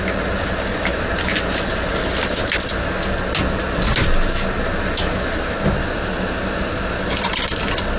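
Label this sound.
rice pot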